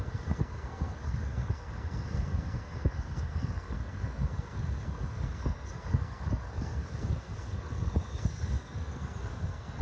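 Car driving at speed: a steady low road rumble with uneven gusts of wind buffeting the microphone.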